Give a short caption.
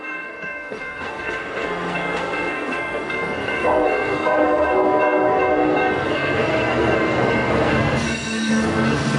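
Railroad crossing bell ringing while an approaching Amtrak passenger train sounds its horn for the grade crossing in four blasts, the first and last long.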